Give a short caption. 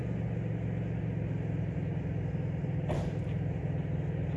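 A Chevrolet Beretta's 60-degree V6 through a custom 2.5-inch exhaust with a fiberglass-packed muffler and a spring-loaded valve drives past.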